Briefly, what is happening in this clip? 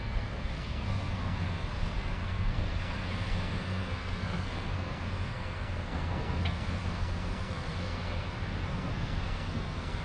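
Diesel engines of a Caterpillar excavator and articulated dump trucks working at a distance.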